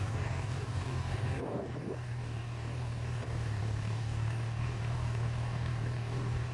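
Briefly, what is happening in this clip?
Engine of a vehicle driving at a steady pace, a constant low drone that shifts slightly in pitch a few times.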